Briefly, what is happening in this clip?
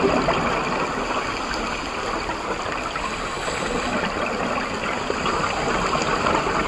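Underwater sound through a dive camera's housing.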